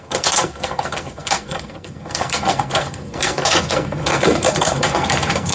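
Clear plastic toy packaging crinkling and crackling with irregular clicks as hands work a robot toy free of it; quieter about two seconds in, then busier.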